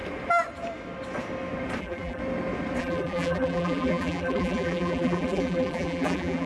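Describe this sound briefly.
Electric locomotive hauling a rake of passenger coaches slowly past.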